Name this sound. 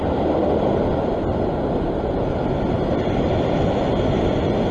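ocean waves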